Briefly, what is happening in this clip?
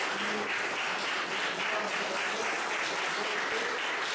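Steady, continuous applause from a roomful of people, kept up without a break.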